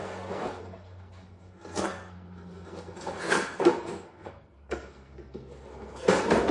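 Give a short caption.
Kitchen handling noises.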